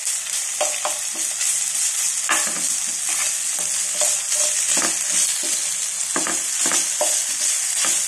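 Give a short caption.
Onion, bell pepper and green chilli pieces frying in oil in a nonstick pan with a soft, steady sizzle, while a wooden spatula stirs them, scraping and tapping the pan in many short strokes.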